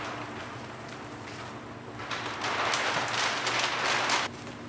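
Large sheet of clear paint protection film rustling and crinkling as it is lifted and laid over a car's hood, loudest in a long crackly stretch midway through.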